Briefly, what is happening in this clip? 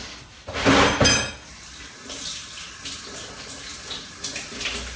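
Kitchen tap running into a sink as a Nutribullet blade assembly and its seal are rinsed, with small knocks of the parts in the sink.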